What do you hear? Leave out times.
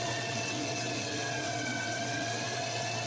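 Portable mini turbo washing machine running submerged in a basin of water and churning clothes.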